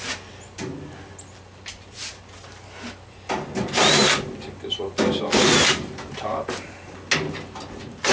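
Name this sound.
cordless drill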